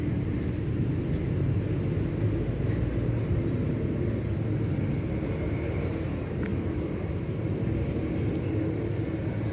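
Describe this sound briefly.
Steady low outdoor rumble, even throughout with no distinct events.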